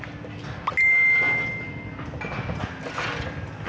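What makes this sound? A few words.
metal clang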